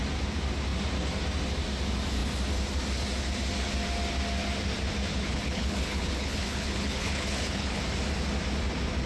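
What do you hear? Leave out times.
Steady cabin noise of an intercity bus driving fast in heavy rain: a low engine and road rumble with a faint steady hum, under a continuous hiss of rain and tyre spray.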